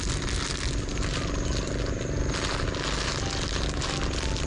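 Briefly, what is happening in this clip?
A small engine runs steadily with an even hum.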